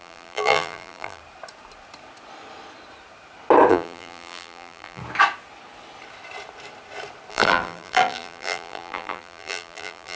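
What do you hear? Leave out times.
Cooked spaghetti tipped into an oiled frying pan and stirred with a spatula: sharp knocks and scrapes of utensils against the pan.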